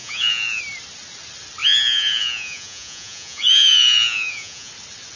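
Northern goshawk chick giving three drawn-out, wailing food-begging calls, each sliding downward in pitch and each louder than the one before.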